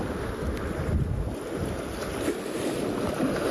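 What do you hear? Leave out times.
Wind buffeting the microphone over the wash of choppy sea water, in uneven gusts with no distinct events.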